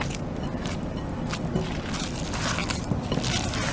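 Hands squeezing and mixing damp tapioca pearls in a glass bowl: a repeated crunchy, grainy rustle with each squeeze. The pearls are being worked until they stick together into a dough.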